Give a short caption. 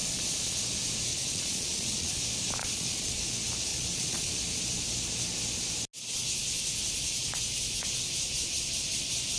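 A chorus of cicadas buzzing, a steady, high, rapidly pulsing drone.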